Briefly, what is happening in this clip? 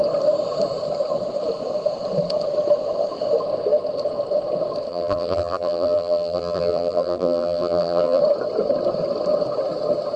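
Steady, muffled underwater noise heard through an action camera's waterproof housing on a reef dive, with a few faint clicks.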